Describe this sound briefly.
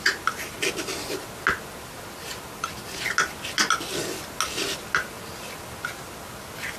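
Metal palette knife scraping and tapping on a wooden palette as oil paint is mixed: scattered sharp clicks with a few short scrapes, irregularly spaced.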